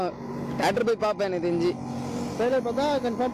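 A man talking over the steady noise of road traffic passing close by.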